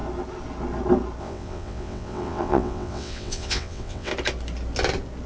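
Light clicks and taps from a hand-cranked pull-test rig as tension is wound onto a crimped wire hooked to a hanging force gauge. There are a few soft knocks in the first three seconds, then a quicker cluster of sharp clicks over a faint steady hum.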